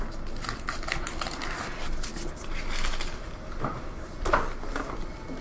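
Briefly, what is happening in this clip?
Hockey card packs being opened and handled: foil wrappers crinkling and tearing in irregular bursts.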